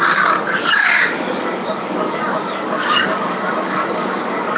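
American crow giving short, harsh, nasal caws, imitating a fish crow's call: a pair of calls at the start, a faint single call in the middle, and another pair near the end.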